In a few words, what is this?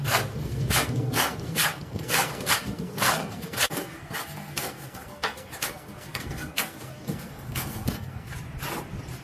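shovel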